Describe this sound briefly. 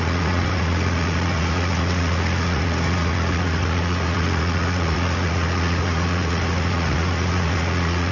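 Small tractor's engine running steadily with a strong low hum, driving a belt-and-pulley mower that cuts strawberry plants between the rows.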